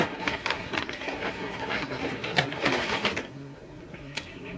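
Close-up chewing of a hard, crunchy tortilla chip: dense crackling crunches that stop about three and a half seconds in.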